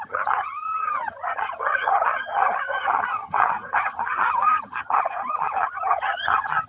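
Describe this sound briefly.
A chorus of Alaskan husky sled dogs barking, yipping and howling all at once, many overlapping high calls without a break, from a harnessed team held at a standstill and eager to run.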